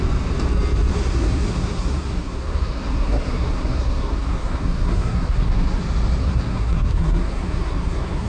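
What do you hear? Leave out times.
Volvo excavator's diesel engine running steadily under load while its arm pulls down brick walls, with crunching, falling masonry.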